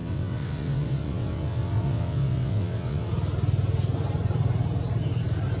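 Steady low drone of a motor running, with short high-pitched chirps repeating about twice a second over it and two quick rising chirps near the end.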